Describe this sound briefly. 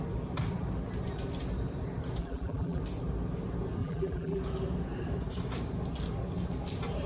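Paring knife clicking and scraping as garlic cloves are peeled over a wooden cutting board.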